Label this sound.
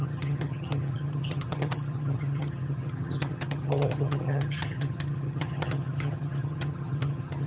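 clicking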